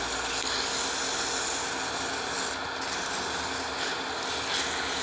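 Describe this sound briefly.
Sandpaper rubbing against a walnut turning spinning on a wood lathe, over the lathe's steady hum.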